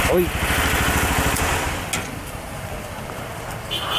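A motorcycle engine idling with an even low putter, easing a little quieter after about two seconds.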